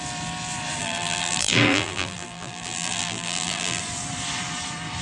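A single sharp crack of an Umarex Ruger Impact Max break-barrel air rifle shot about a second in, with a short ringing tail, over a steady engine-like drone.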